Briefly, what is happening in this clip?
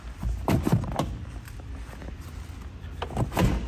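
A few sharp clicks and knocks over a steady low hum.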